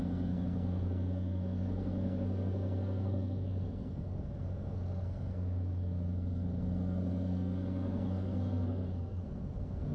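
Scania R650's V8 diesel running steadily under way, heard inside the truck's cab. Its note briefly drops out and picks up again twice, about three and a half seconds in and near the end.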